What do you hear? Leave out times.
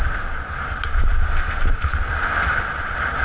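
Wind buffeting on an action camera's microphone and the rolling noise of a mountain bike riding downhill.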